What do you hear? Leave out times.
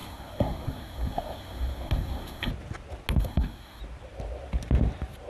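Irregular clicks and light knocks in a wire rat cage.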